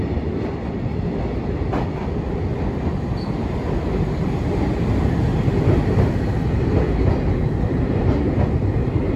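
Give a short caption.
Hiroshima Electric Railway 3100-series tram 3103 running in along the rails at low speed and passing close by, with occasional sharp clacks of the wheels over the track.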